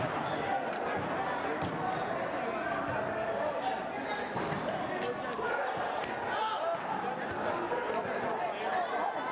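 Rubber dodgeballs being thrown, bouncing and thudding on a hardwood gym floor: a scatter of sharp knocks, with players' voices and shouts echoing in a large gym.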